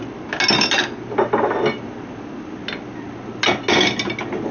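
Dishes clinking and clattering in a dishwasher's wire rack as a glass and bowls are loaded: a burst of clinks about a second in, lighter ones after, and the loudest knocks near the end.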